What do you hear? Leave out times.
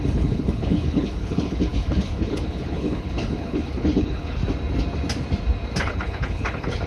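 Passenger train coaches rolling over the rails at low speed as the train comes into the station: a steady rumble with scattered clicks over rail joints and points.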